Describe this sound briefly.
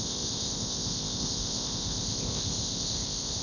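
Dense, steady chorus of insects.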